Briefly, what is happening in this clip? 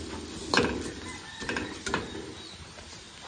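Metal spatula scraping and stirring rice grains in a metal wok, in irregular strokes with clicks of the blade on the pan.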